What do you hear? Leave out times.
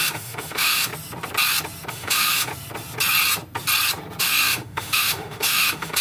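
Epson LX-300+ dot-matrix printer printing a page of text.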